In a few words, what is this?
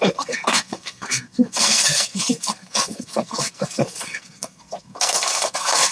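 card pack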